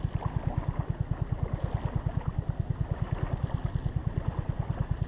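A distant engine running with an even low pulse of about ten beats a second.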